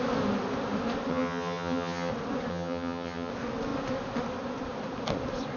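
Honey bees buzzing steadily in a dense swarm around an opened hive as a frame covered in bees is held up. The colony is an aggressive one, stirred up by the inspection.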